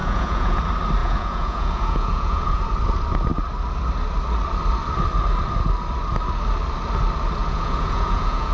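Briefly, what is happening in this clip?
Motorcycle riding along a gravel road: the engine runs steadily under a heavy, even rumble of wind and tyres on gravel.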